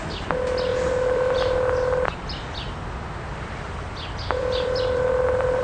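Telephone ringback tone on a mobile phone call: two long, steady beeps of just under two seconds each, about two seconds apart, while the call rings out unanswered. Birds chirp in the background.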